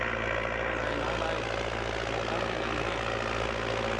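Belarus 825 tractor's diesel engine running steadily while it tills the soil, with a constant drone that holds the same pitch throughout.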